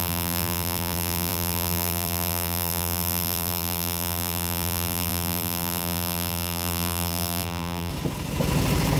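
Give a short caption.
Homemade sawmill bandsaw running steadily, its engine-driven blade ripping a log lengthwise.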